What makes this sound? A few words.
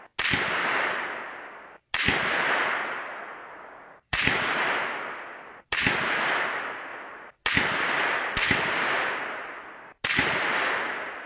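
gunshot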